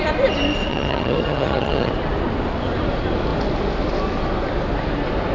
Garer Quartier, Lëtzebuerg, Luxemburg - Luxemburg, main station, hall
Inside the hall of the main station of Luxemburg. The sound of voices, rolling suitcases and the deep sound waves of trains arriving at the nearby platforms resonating in the high ceiling space.
international city soundmap - topographic field recordings and social ambiences